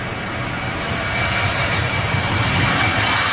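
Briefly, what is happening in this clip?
Boeing 737's CFM56 turbofan engines at take-off thrust during the take-off run and rotation.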